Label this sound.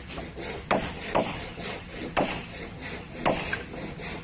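hammer and chisel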